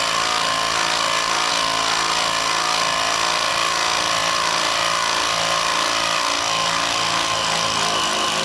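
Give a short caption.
Stihl MS 250 two-stroke chainsaw running at high revs, cutting wood. It is loud and steady.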